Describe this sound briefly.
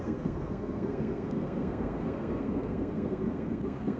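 Twin ALCO WDM-3D diesel locomotives hauling a passenger train, heard from a coach behind: a steady low diesel rumble with wheels on the rails.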